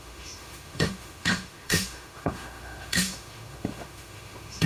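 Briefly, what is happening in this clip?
A cleaver chopping lemongrass stalks and ginger on a thick wooden chopping block.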